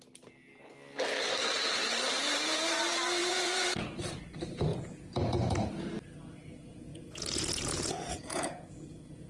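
Personal bullet-style blender running for about three seconds on a smoothie with frozen bananas and blueberries, its motor pitch rising as it spins up, then cutting off suddenly. A few loud knocks and clunks follow as the cup is handled, and then a soft slurp through a straw near the end.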